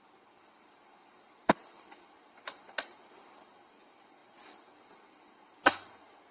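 Handling noise on a phone's microphone: a few sharp taps and knocks over a faint steady hiss, the loudest about a second in and another near the end, with a softer brushing sound between them.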